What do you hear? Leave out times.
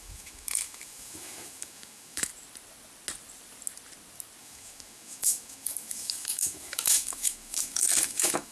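Clear plastic protective film being picked at and peeled off a wristwatch's steel caseback.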